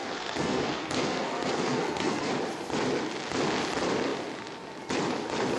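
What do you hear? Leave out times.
Aerial fireworks going off in quick succession.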